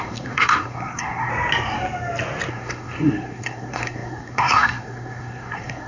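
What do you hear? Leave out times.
Metal spoon clinking and scraping against a ceramic plate and a bowl while eating: a run of sharp, irregular clicks with short pauses.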